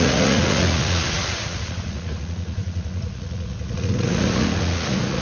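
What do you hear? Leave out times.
Can-Am Renegade ATV's V-twin engine revving up and down over and over while the quad sits bogged down in deep mud, its Maxxis Zilla mud tyres spinning and churning.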